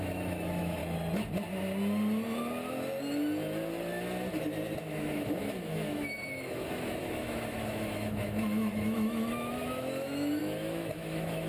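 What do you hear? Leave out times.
Porsche 911 GT3 Cup race car's naturally aspirated flat-six, heard from inside the cockpit at racing speed. The revs climb and fall repeatedly as the car accelerates, changes gear and brakes for corners.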